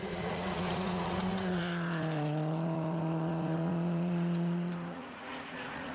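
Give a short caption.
Rally car engines at full throttle on a gravel stage, revving up and dropping sharply at each gear change, several times over, with a hiss of gravel and tyres under them.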